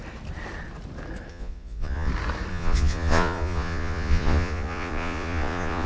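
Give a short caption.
Mountain bike rolling over a loose dirt trail: tyre noise on loose ground and the bike rattling.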